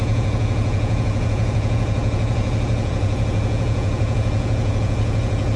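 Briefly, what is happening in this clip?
Tractor diesel engine running steadily, heard from inside the cab.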